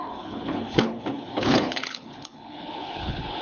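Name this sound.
log splitter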